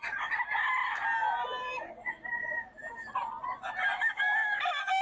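Several gamecocks crowing at once, their long calls overlapping at different pitches.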